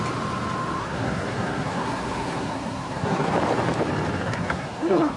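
Quad bike engine running with a steady rumble and a faint whine, growing louder about three seconds in. A short strained groan comes near the end, among a few sharp clicks.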